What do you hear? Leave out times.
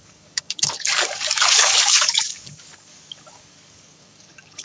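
Sea water splashing at the side of a small boat.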